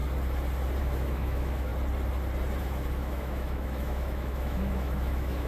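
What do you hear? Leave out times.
Tour boat's engine running steadily underway, a constant low rumble with a steady hiss of water and air over it.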